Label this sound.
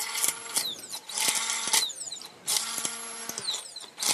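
stick blender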